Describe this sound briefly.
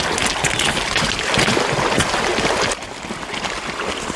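Shallow water splashing and trickling around a dinghy at the water's edge, with scattered small clicks and knocks.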